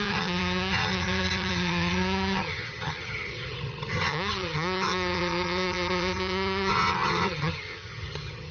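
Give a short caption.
Stihl 500i fuel-injected chainsaw with a Westcoast Saws Barkbox muffler making two full-throttle cuts through a log.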